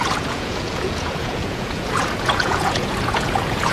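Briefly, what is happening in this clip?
Seawater lapping and trickling around a floating raft of vegetation: a steady wash of water with small splashes and drips.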